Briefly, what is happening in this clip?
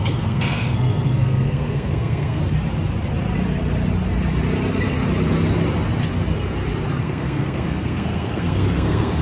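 City street traffic: a steady low engine rumble from vehicles on the road.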